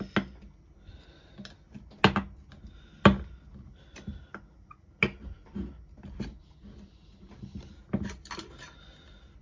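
Irregular sharp metallic knocks and clinks as a long steel rod is worked against and through a brushless servo motor's housing to drive its rotor out. The loudest knocks come about two and three seconds in.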